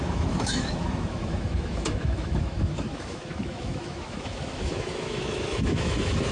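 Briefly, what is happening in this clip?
Low, steady rumble of road traffic.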